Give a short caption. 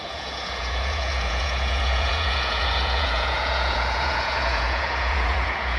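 Newag Impuls electric multiple unit running past.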